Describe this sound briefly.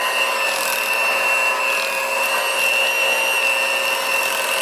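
Electric hand mixer running at a steady whine, its beaters working through thick cream cheese in a glass bowl.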